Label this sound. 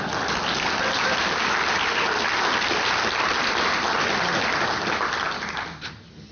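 applause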